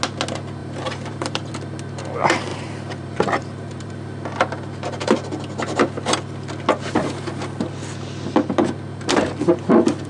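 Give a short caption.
Irregular clicks, taps and scrapes of hard plastic headlight parts being handled and pried at on a wooden workbench while the glued lens is worked loose from the housing.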